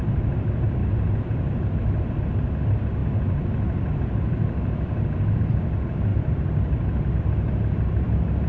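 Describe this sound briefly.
An engine idling steadily, a low, even hum with no change in speed.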